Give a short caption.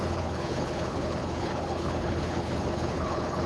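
Heavy diesel machinery running steadily, with a constant droning engine note.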